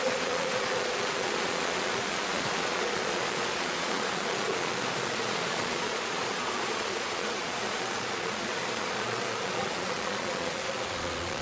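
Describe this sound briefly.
Steady, loud rushing hiss of water spray and mist over a faint low machine hum.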